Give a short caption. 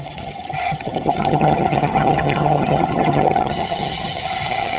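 Scuba diver breathing through a regulator underwater.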